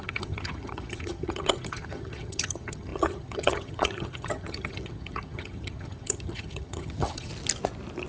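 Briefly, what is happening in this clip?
Close-miked chewing of yukhoe (Korean raw beef tartare): a steady run of short wet mouth clicks.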